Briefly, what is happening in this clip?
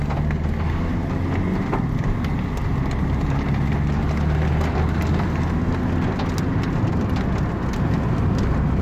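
Car driving on a wet road, heard from inside the cabin: steady engine and tyre noise.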